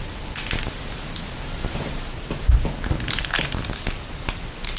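Plastic wrapping on a Blu-ray case crinkling and tearing in several short crackly spells as it is unwrapped, with one soft low thump just under three seconds in.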